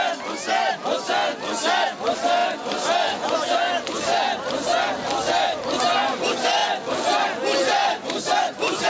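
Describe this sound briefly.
A crowd of male mourners shouting a rhythmic chant in unison, over a steady run of sharp metallic clinks from zanjeer (bladed chains) being swung onto bare backs in self-flagellation.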